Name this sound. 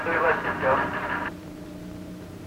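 radio voice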